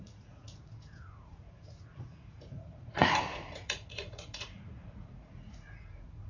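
Stunt scooter being handled and its parts knocked about: faint ticks, then midway a short rustle followed by a quick run of sharp metallic clicks and knocks.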